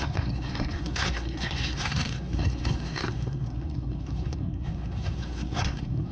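A yellow padded paper mailer being torn open by hand: irregular tearing and crinkling of paper, with many short crackles.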